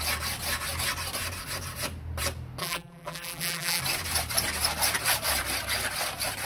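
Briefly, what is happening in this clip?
Rapid back-and-forth strokes abrading cured Zpoxy resin over fiberglass cloth on a model airplane fuselage, knocking the resin down by blade scraping and sanding.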